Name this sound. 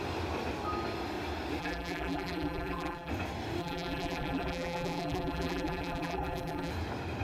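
freight train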